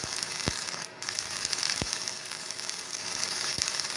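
Stick-welding arc from an LB electrode on a Multipro EG 200A SC inverter welder, giving a steady sizzling crackle with frequent sharp pops. The sound briefly drops about half a second in.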